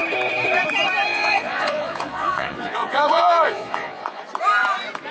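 Scattered voices calling out across an outdoor sports field, loudest about three seconds in. A steady high tone lasting about a second and a half sounds near the start.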